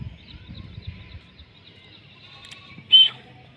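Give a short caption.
Indian ringneck parakeet calling in short separate pitched calls.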